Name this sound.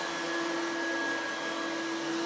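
vacuum cleaner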